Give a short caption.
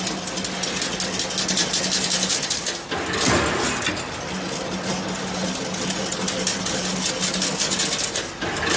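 Automatic 3000 mm chain link fence weaving machine running.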